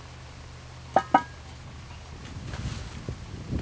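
Cast iron Dutch oven lid set onto its pot: two quick metallic clinks about a second in. Then lower, uneven scuffing of footsteps on dry dirt.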